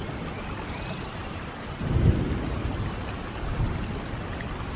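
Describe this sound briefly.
Steady rain with rolling thunder.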